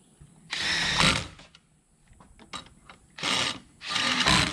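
Handheld power driver spinning bolts in three short bursts: one about a second in, then two close together near the end, fastening the mounting plate to an electric-car drive unit.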